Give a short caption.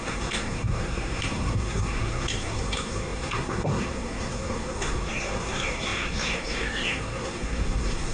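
Fingers mixing rice and side dishes on a steel plate: scattered light clicks and taps throughout.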